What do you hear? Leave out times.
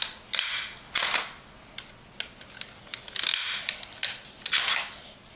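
Hard plastic clicks and snaps from the Hot Wheels T-Rex Takedown dinosaur's head mechanism being worked by hand, a handful of sharp clicks spread out, some in quick pairs.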